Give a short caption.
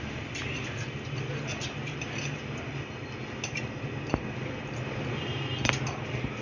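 Soaked lentils being tipped by hand into a pressure cooker of water.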